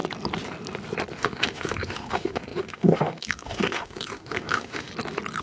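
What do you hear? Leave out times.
Close-up crunching and chewing of crispy Korean fried chicken: the fried batter crackles densely as it is bitten and chewed.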